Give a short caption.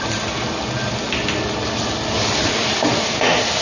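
Onions and tomatoes sizzling in hot oil in an aluminium pressure cooker, with a few clinks and scrapes of a steel slotted spoon against the pan.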